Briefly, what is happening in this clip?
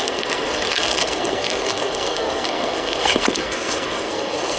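Scattered crunches and clicks of crushed gravel mulch under feet and gloved hands as someone moves and picks up debris among the stones.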